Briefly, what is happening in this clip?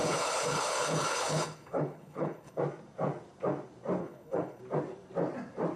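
A Gauge 1 model steam locomotive's sound decoder plays a steam engine starting away. It sounds a short whistle toot.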